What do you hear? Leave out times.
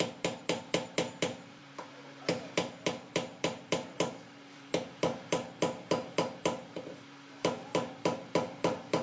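Hammer striking a steel punch held against a Honda S2000's staked front axle nut, metal on metal.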